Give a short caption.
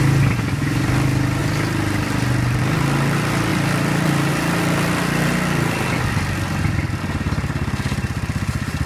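ATV engine running as the quad rides along.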